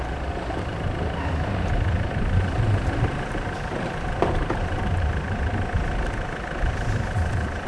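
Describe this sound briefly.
An engine running steadily.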